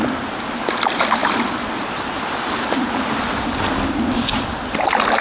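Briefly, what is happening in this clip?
Shallow sea water splashing around a wading angler's hand and arm.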